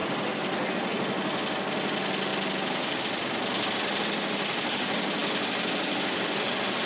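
Front-loading washing machine spinning with an out-of-balance load, the drum shaking the cabinet in a fast, steady rattle that grows slightly louder toward the end.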